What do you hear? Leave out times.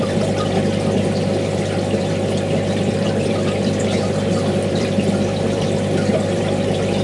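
Aquarium water running steadily: a constant trickle over an unchanging low hum.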